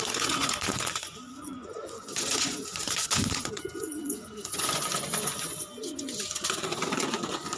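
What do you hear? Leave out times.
Domestic pigeon cooing over and over, a steady run of rising-and-falling coos. Several louder bursts of wing flapping come in between, while a bird spreads and raises its wings.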